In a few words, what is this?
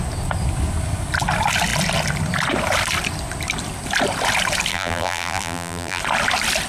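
water splashing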